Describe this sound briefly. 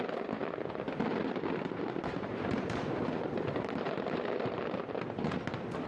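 A dense, unbroken barrage of aerial fireworks shells bursting.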